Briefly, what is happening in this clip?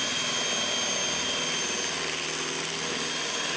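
Electric mixer running steadily, its motor giving a high, constant whine over a whirring noise.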